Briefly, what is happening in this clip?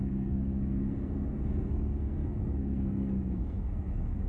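Car driving, heard from inside the cabin: a steady low road and engine rumble.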